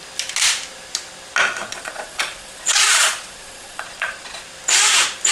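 A DeWalt cordless drill driver driving a wood screw into a pine board in short runs in the second half, with the screw not yet run fully tight. Before that come a few sharp clicks and knocks from handling the screws and the drill.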